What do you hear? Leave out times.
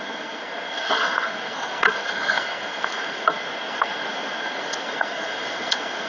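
Kayak on the water.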